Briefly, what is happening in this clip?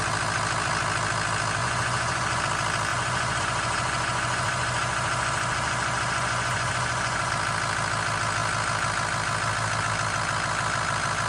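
Ford 6.0 L Power Stroke V8 turbo-diesel of a 2005 F-450 idling steadily, heard close up over the open engine bay.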